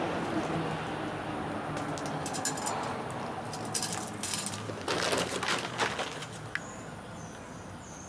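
Clicks, scrapes and rattles of a perforated metal smoke tube being handled and opened, mixed with the rustle of a plastic bag of wood chips. The handling noise comes in clusters in the middle and ends in one sharp click. A small bird chirps a few times near the end.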